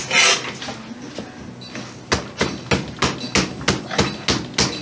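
A short rustle near the start, then from about two seconds in a steady run of sharp clicks, about three or four a second.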